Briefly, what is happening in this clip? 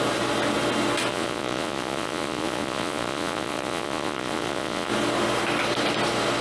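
Steady hiss and hum of background noise.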